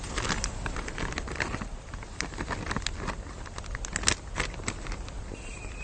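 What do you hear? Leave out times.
Plastic zip-top bag crinkling and rustling as it is shaken out, emptying shimeji mushrooms, fried tofu and burdock into a mess tin of rice.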